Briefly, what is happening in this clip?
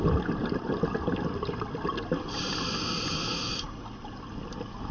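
Scuba regulator breathing underwater.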